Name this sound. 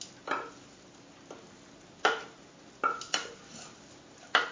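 wooden spoon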